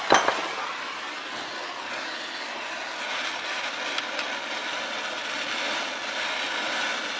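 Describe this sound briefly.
A small hammer tapping steel rod in a metal bail-bending jig: a couple of light taps.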